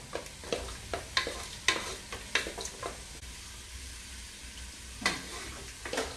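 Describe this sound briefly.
Wooden spatula stirring and scraping a thick potato masala in an aluminium pressure cooker, with irregular knocks and scrapes of wood against the metal pot.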